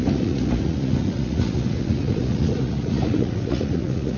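KAI stainless-steel passenger coaches rolling slowly past at close range as the train runs in to stop at a station: a steady low rumble of wheels on the rails, with a few faint clicks.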